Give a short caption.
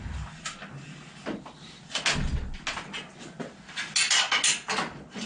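Hand tools working on a bicycle at the rear wheel hub: a handful of separate sharp metallic clicks and knocks.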